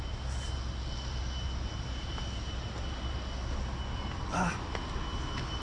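Steady low outdoor rumble of riverside city ambience, with a faint steady high-pitched tone running through it.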